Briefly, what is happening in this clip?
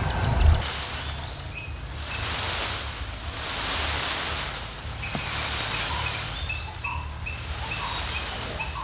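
Rural outdoor ambience in two parts. First a steady high-pitched insect drone, with a bird giving four rising-and-falling calls in a row.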